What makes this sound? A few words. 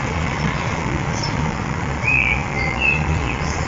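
bird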